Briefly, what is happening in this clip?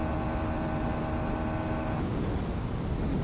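2024 Bajaj Pulsar NS125's single-cylinder engine held flat out near top speed, a steady, unchanging engine note with wind rush.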